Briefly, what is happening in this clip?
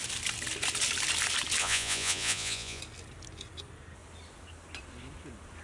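Soaked basmati rice poured from a bowl into a large pot of boiling water.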